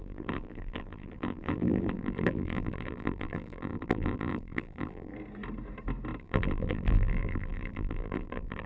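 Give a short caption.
Wind rumbling on the microphone, rising and falling unevenly, with a few stronger gusts.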